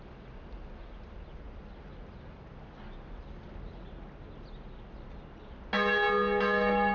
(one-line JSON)
{"title": "Favoriten, Wien, Österreich - noon chime", "date": "2013-03-27 12:00:00", "description": "chimes at noon, ambience noise, dogs, birds, traffic. recorded in 6th floor, recorder pointing to the church. - recorded with a zoom Q3", "latitude": "48.18", "longitude": "16.38", "altitude": "209", "timezone": "Europe/Vienna"}